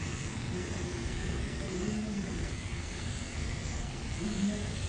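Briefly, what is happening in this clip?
Compressed-air paint spray gun hissing steadily as it sprays paint onto a car body panel.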